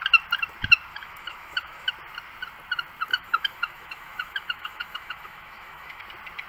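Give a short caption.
Penguins calling in a rapid run of short, high chirps over a steady background hiss.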